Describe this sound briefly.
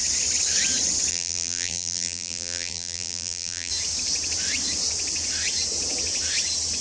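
Chorus of insects.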